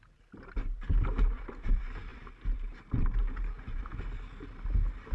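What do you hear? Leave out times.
A plastic sit-on kayak being paddled on a lake: water sloshing and splashing under the paddle strokes, with knocks against the hull and low buffeting on the camera microphone.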